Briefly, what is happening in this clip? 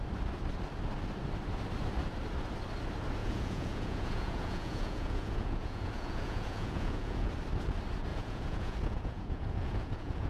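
Heavy wind noise buffeting the microphone of a motorcycle riding at road speed, a steady low rush with nothing standing out above it.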